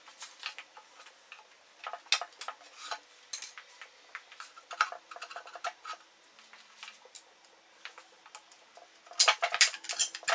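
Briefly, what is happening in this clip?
Metal hand tools scraping and prying along the edge of a resin-coated tabletop, in scattered sharp clicks and short bursts of scraping.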